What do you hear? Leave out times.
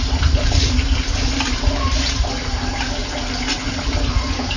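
Water running and splashing, with a few light knocks.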